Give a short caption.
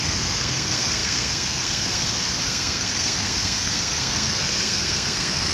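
Fountain water falling from tiered stone basins into the pool below, a steady splashing rush, with a low rumble underneath.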